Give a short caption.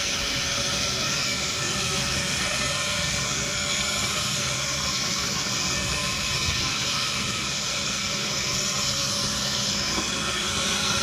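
A blower running steadily, blowing air at the door, heard as an even rushing hiss.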